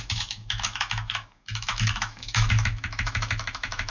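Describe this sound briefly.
Typing on a computer keyboard in quick runs of keystrokes.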